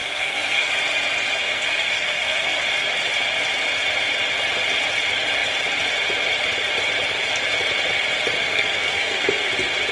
Sound effects > Objects / House appliances
WATRPlmb-Samsung Galaxy Smartphone Sink, Faucet, On, Run, Fill Up, Off Nicholas Judy TDC
A sink faucet turning on, running, filling sink up and turning off. Airy hiss left and water run right.
faucet, fill, Phone-recording, run, sink, turn-off, turn-on